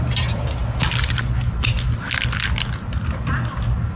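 Aerosol spray paint cans being handled: a few irregular sharp clicks and knocks, the loudest about a second in, over a steady low background hum.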